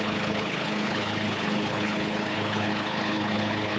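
Riding lawn mower's 14.5 hp Briggs & Stratton engine running steadily under load, with the blades engaged and cutting tall, dry field grass, giving a constant engine hum over a whirring hiss.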